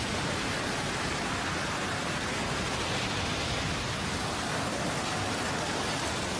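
Surf breaking and churning over the shore: a steady rush of white water with no letup.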